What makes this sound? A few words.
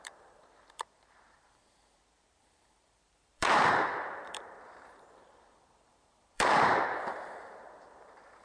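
revolving carbine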